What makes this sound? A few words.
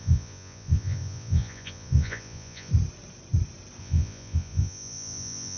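thumps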